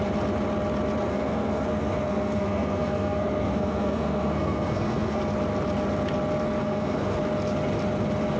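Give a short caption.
DQ class diesel-electric locomotive running while hauling a loaded ore train, heard from the front of the locomotive.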